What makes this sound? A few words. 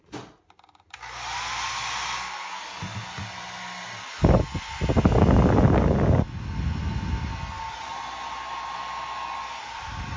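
hair dryer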